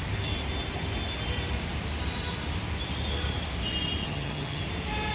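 Steady outdoor background noise, a low rumble under an even hiss, with faint short high chirps scattered through it.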